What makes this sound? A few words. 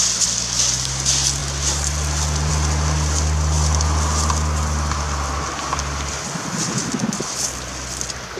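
shingle crunching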